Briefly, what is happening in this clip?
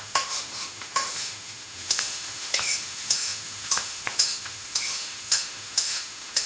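Bottle gourd greens frying in hot oil in a frying pan, with a steady sizzle.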